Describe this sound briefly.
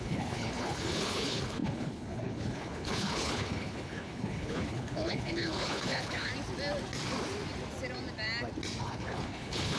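Wind on the microphone and water noise at the riverbank, with a few sharp, distant fireworks pops.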